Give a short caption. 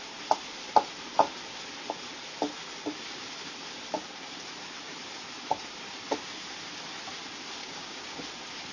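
A series of sharp strikes.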